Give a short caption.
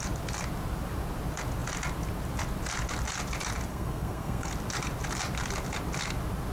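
QiYi Valk 3 Elite M magnetic 3x3 speedcube turned fast during a timed solve: quick runs of plastic clicking and clacking with short pauses between.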